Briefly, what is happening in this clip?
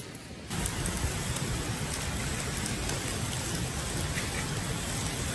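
Large clams grilling in their half-shells on a wire mesh over charcoal.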